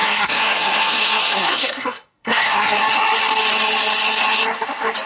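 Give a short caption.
Electric blender grinding a thick Nyonya spice paste of soaked dried chillies and sliced lemongrass in oil, with no water added.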